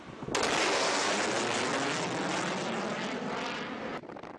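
Jet aircraft passing low overhead: a loud, steady roar that starts suddenly about half a second in and cuts off sharply near the end.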